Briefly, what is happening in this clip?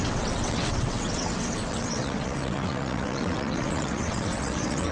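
Outdoor ambience.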